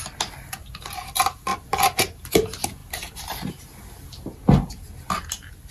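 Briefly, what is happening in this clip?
Scattered light clicks, taps and scrapes of handling.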